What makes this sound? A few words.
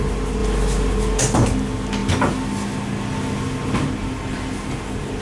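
knock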